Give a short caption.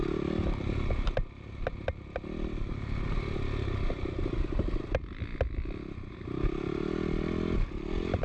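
Off-road motorcycle engine running and revving up and down, with frequent knocks and rattles, as in riding over rough ground.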